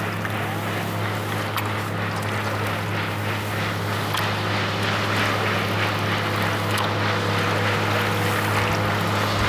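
Double-bladed paddle strokes swishing and splashing water beside a small paddled boat, with three sharp clicks about two and a half seconds apart, over a steady low hum.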